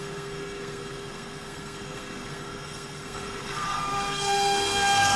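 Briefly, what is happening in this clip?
CNC router spindle with an end mill cutting an aluminium plate.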